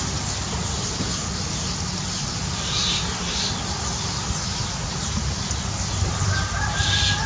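Eurasian tree sparrows chirping briefly a few times over a steady low rumble, with a longer held bird call starting near the end.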